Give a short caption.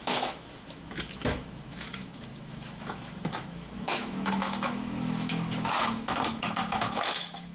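Irregular metallic clinks, taps and knocks from stainless-steel sheet and metal pipe clamps being handled and fitted together.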